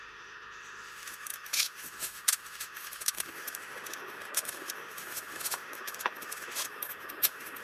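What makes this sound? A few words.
clecos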